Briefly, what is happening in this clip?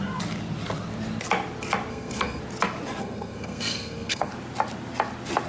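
Knife chopping peppers on a wooden cutting board.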